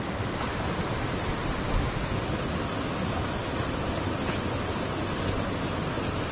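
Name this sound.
noise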